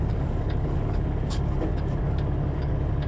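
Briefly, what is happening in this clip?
Semi-truck's diesel engine running low and steady, heard from inside the cab.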